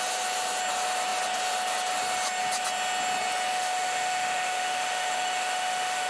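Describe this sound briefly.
A machine's motor spins up.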